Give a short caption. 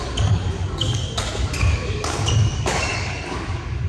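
Badminton rackets hitting shuttlecocks.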